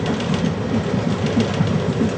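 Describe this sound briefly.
Moving passenger train heard from inside a sleeper coach: a steady rumble of wheels on the track with fast, even rattling running through it.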